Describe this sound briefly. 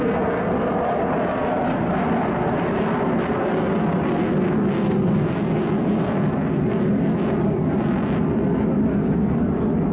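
Steady jet noise from an RAF Typhoon FGR4's twin Eurojet EJ200 turbofans during a display, heard from far off.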